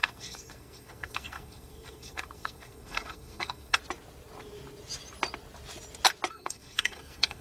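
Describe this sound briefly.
Irregular metal clinks, taps and clicks of hand tools and bolts while an engine bracket is being bolted on, over a faint steady hum.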